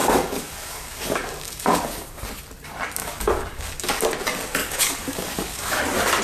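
Cardboard shipping box being opened and handled, with plastic-wrapped framed prints slid out: rustling cardboard and crinkling plastic, with a sharp knock near the start and another about one and a half seconds in.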